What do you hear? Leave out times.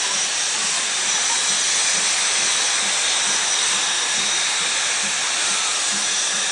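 BR Standard Class 4 2-6-4T steam locomotive blowing off steam.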